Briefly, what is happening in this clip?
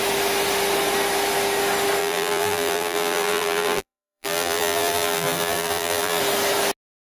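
Hose-and-nozzle pet grooming dryer running steadily, a loud rush of blown air with a steady motor hum, drying a wet dog's coat.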